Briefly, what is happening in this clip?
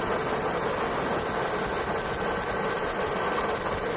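Helicopter engine and rotor noise heard from aboard: a loud, steady, unchanging drone.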